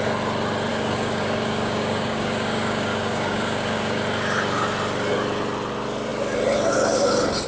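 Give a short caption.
Small single-cylinder Briggs & Stratton 725EXI 163cc mower engine running steadily after its carburetor was cleaned.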